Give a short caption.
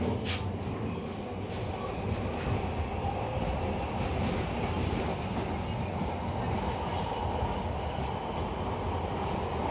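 London Underground Victoria line 2009 Stock train running through the tunnel, heard from inside the carriage: a steady, loud rumble of wheels and motors on the rails.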